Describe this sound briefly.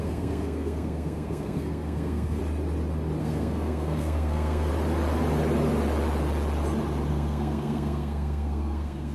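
Passenger train's ICF coaches rolling past at close range: a steady rumble and wheel clatter.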